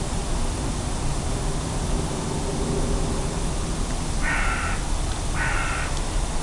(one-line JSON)
{"title": "Dorridge, West Midlands, UK - Garden 9", "date": "2013-08-13 11:00:00", "description": "3 minute recording of my back garden recorded on a Yamaha Pocketrak", "latitude": "52.38", "longitude": "-1.76", "altitude": "129", "timezone": "Europe/London"}